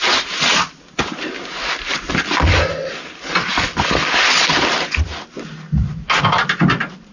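Cardboard crinkling and scraping under a person's body and clothes as he crawls onto his back and slides under a pickup truck, in irregular bursts with a sharp knock about two and a half seconds in.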